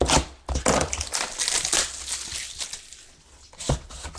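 Plastic wrapping being slit and torn off a sealed box of trading cards, crinkling and tearing, strongest in the first two seconds. A short knock near the end as the box is handled.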